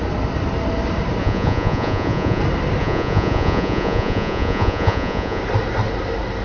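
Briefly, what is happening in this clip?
Tyne and Wear Metrocar electric train running past a station platform. Its rumble grows louder.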